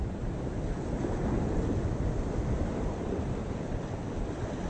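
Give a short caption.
Ocean surf washing around the rocks below, with wind rumbling on the microphone; a steady rushing noise with no distinct events.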